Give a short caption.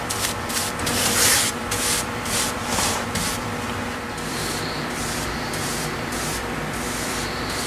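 A paintbrush stroking tung oil onto the coated canvas of a steamer trunk.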